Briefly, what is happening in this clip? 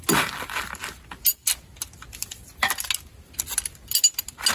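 Folding camp table being unpacked and set up: its metal frame poles clink and rattle as they are spread and their joints click into place, and the hinged slats of the top clatter as they are unrolled, with short quiet gaps between the bursts of handling.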